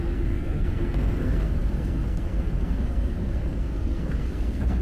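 Escalator running with a steady low rumble as it carries a rider down, with a few light steps onto the metal landing plate near the end.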